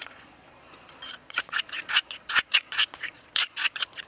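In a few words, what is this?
insect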